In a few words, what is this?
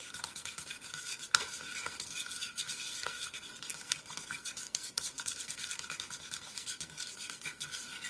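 palette knife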